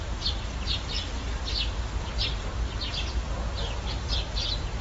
Foley, Street, Village, Birds, Distance Dog
Bird, Birds, Distant, Dog, Nature, Village